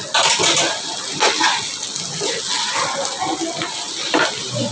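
Flat spatula stirring and scraping spiced raw banana pieces around a frying pan, a few sharper scrapes against the pan standing out over a light, steady sizzle.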